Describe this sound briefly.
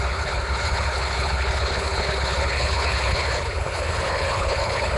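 John Deere 8RX quad-track tractor working, pulling a Pottinger Terradisc disc harrow through stubble.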